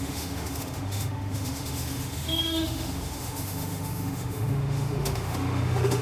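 A steady low rumble like a road vehicle's engine, swelling toward the end, with faint ticks and rattles of granulated sugar being spooned from a plastic tub into a steel pan of water early on.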